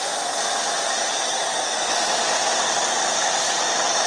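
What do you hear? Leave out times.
Pressure washer spraying a jet of water against a foam-covered pickup truck, a steady loud hiss.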